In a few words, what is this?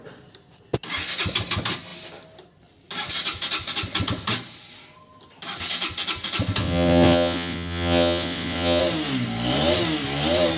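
motorcycle engine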